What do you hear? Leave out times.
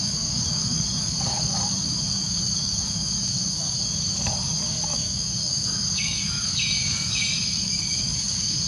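Forest insects droning in a steady, even high-pitched hum over a low rumble.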